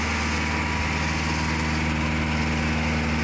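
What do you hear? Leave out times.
Wisconsin W4-1770 air-cooled four-cylinder gasoline engine running steadily.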